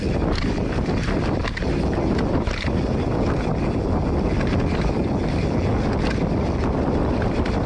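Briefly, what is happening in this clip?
Wind rushing over a handlebar-mounted camera's microphone as a Polygon Siskiu T7 mountain bike rolls along a dirt singletrack, with steady tyre rumble and short knocks and rattles from the bike over bumps.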